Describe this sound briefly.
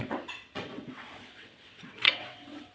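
Metal clinks and knocks of a car clutch pressure plate and disc being handled, with a rod-shaped tool in the clutch centre. A few separate sharp strikes.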